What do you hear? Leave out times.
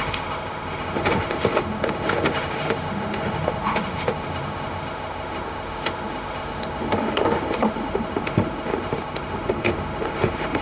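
Scattered clicks and light knocks of things being handled close to the microphone.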